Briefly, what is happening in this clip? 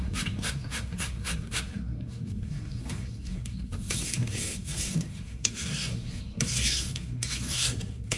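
Steel knife blade sharpened on a rough natural stone.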